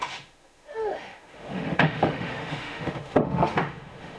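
Sheets of OSB subflooring being slid and pushed onto a stack of sheets: a rough wood-on-wood scraping with several sharp knocks, loudest about two seconds in and again a little past three seconds.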